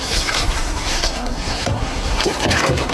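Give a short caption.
Water sloshing and glugging in a plastic gallon jug as it is turned upside down and seated as the tank on a garment steamer's base, with clicks and knocks of plastic.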